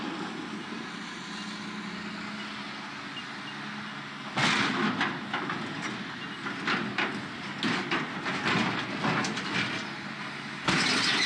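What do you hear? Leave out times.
A Hitachi hydraulic excavator's diesel engine running steadily while its arm crushes and tears down a sheet-metal structure.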